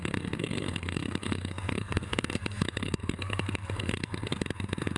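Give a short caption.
Supercharged engine of a Mk II Volkswagen Golf GTI race car running hard at racing speed, heard from inside the stripped cabin, its revs climbing through the gears.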